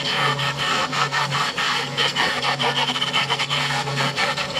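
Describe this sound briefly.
Wood lathe spinning a cherry spoon blank while a gouge cuts the handle down to size: a steady motor hum under a continuous scratchy cutting noise.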